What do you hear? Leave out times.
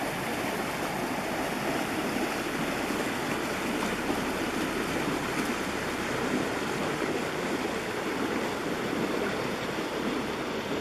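Fast-running muddy floodwater rushing and churning as a steady wash of water noise.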